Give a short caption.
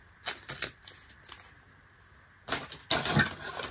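Trading cards being handled and shuffled: soft rustles and light card-on-card clicks in a few short flurries with quiet gaps between them.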